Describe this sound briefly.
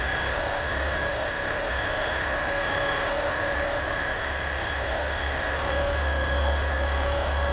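Battery-powered WORX Hydroshot portable pressure cleaner running with a steady whine as its wand sprays a fine mist of cleaning solution onto carpet.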